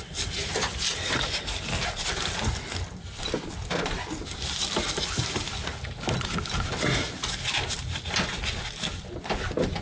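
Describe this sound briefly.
Gloved hands working AC hose fittings into place, with scattered light clicks, rubbing and knocks of the metal fittings and hoses.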